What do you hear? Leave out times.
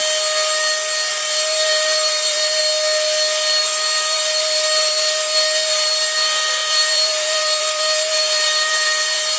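Paint spray gun spraying wood stain: a loud, even hiss with a steady motor whine under it, unbroken throughout.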